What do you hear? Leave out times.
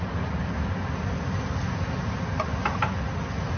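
Kitchen range-hood exhaust fan running steadily over garlic butter sizzling in hot oil and paprika in a frying pan.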